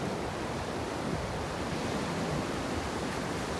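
Ocean surf breaking and washing up the sand in a steady rush, with wind rumbling on the microphone.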